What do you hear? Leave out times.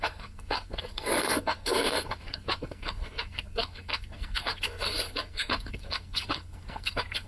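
Close-miked eating: continuous wet, crunchy chewing with many small clicks.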